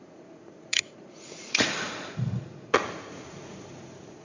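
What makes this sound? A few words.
mouse click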